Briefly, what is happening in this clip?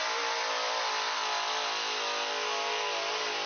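Gasoline pickup truck engine held at high revs under full load while pulling a weight-transfer sled, a steady strained note with the revs wavering slightly.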